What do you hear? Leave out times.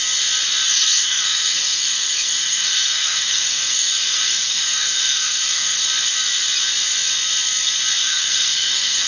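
Metal lathe running with a steady whine from its drive and gears while a grooving tool cuts a groove into the spinning metal bar. A few light clicks come first.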